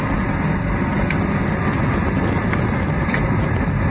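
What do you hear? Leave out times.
Steady noise of a jet airliner's engines and rushing air heard from inside the cabin during the takeoff roll.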